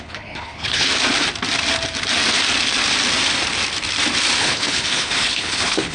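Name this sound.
plastic bag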